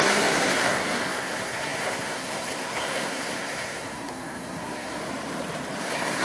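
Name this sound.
ocean waves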